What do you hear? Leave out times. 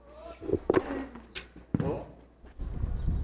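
Tennis rally.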